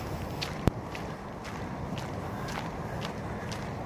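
Footsteps walking on a dirt trail, a steady pace of about two steps a second, with one sharp click about a second in.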